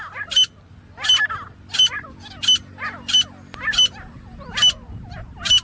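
Grey francolin (teetar) giving its loud fighting call over and over: about nine sharp, ringing high notes, roughly one every two-thirds of a second, each followed by lower chattering notes.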